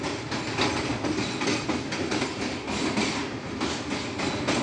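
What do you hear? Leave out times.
Train wheels clattering over the rails of a river bridge, heard from aboard the moving train.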